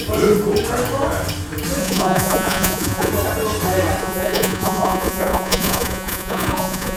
Altenessen - Süd, Essen, Deutschland - marktklause
marktklause, vogelheimer str. 11, 45326 essen
Essen, Germany, 31 August 2015